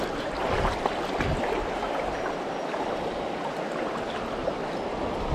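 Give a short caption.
River current running over a shallow, rocky riffle, a steady rush with small splashes and gurgles. A few brief low thumps sound against the microphone along the way.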